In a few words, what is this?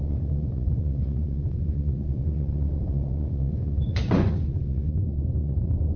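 door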